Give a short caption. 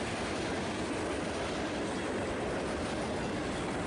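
Freight train of tank cars and covered hoppers rolling past at close range: a steady rumble and clatter of steel wheels on the rails.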